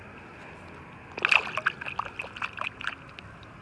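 A small croaker released back into the river: a splash about one and a half seconds in, followed by a second or so of quick smaller splashes and drips, over a steady background hiss.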